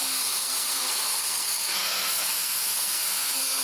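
Angle grinder grinding down stitch welds on a sheet-steel wheel arch patch, a steady hiss of the disc on metal under a high motor whine. About two seconds in the whine jumps up in pitch as the grinder is eased off the metal, then slowly sinks again as it is pressed back into the weld.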